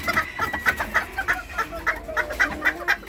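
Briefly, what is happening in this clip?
A flock of chickens clucking continuously.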